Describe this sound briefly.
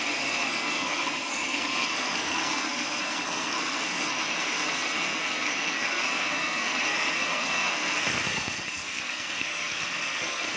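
Electric-motor-driven band sawmill cutting lengthwise through a teak block: a steady, loud machine whine over the hiss and rasp of the blade in the wood. It dips briefly.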